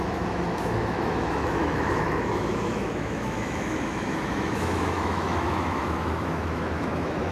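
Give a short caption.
Steady road traffic: cars and a city bus passing along a multi-lane street, a continuous mix of tyre noise and low engine hum.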